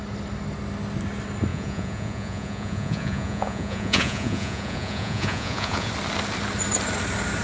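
Street traffic: a motor vehicle engine running with a steady hum, a van pulling up close near the end, and one short sharp noise about six and a half seconds in.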